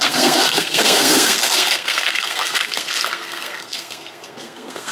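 Shrink-wrapped trading-card box packaging being handled: crinkling and crackling, loudest over the first two seconds, then softer rustling.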